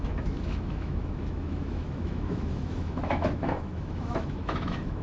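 Shop ambience: a steady low rumble, with brief indistinct voices in the background about three and four seconds in.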